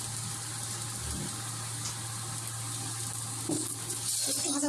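Chopped garlic sizzling steadily in hot oil in a frying pan, over a steady low hum. The hiss flares louder about four seconds in.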